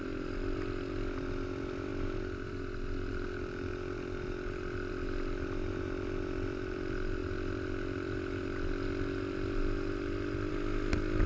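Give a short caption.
Honda XR100 mini bike's single-cylinder four-stroke engine running under way at cruising speed, its pitch rising and falling gently with the throttle. A few sharp knocks sound over it.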